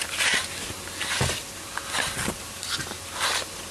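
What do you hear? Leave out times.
Cat chewing and rubbing its face against a pink rubber cat grooming brush.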